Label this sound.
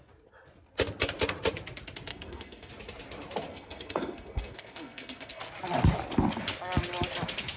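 paintball gun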